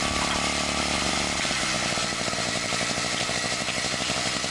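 The small air-cooled engine of a walk-behind two-wheel tractor runs steadily. About one and a half seconds in, its even hum turns into a rougher, pulsing beat.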